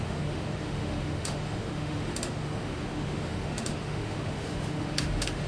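Computer mouse clicking: a few light, sharp clicks, some in quick pairs, starting about a second in and coming closer together near the end, over a low steady hum.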